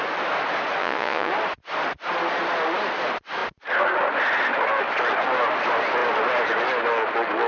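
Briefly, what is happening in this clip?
CB radio receiver tuned to channel 28 (27.285 MHz) passing skip signals from distant stations: unintelligible voices mixed with heavy static.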